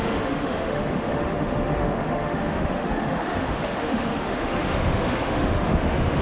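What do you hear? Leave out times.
Surf breaking and washing around the legs of someone wading in the shallows, with wind buffeting the microphone.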